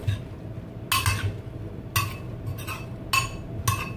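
Metal spoon clinking against a ceramic bowl while tossing a salad: several sharp clinks, the first and loudest about a second in.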